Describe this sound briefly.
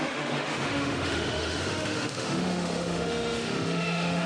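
Street stock race car engines running hard on a short oval track, several cars at once, their note rising and falling repeatedly as they accelerate down the straights and pass by.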